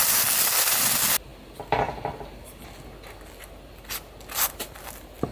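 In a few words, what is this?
frying bacon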